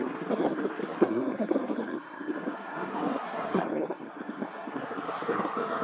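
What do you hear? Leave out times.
Wind buffeting the microphone: a rushing noise that rises and falls unevenly.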